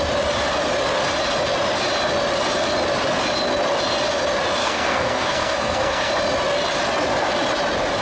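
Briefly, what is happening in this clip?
Freight train of black tank cars rolling past close by: steady rumble and clatter of the cars' wheels on the rails, with a steady high whine running over it.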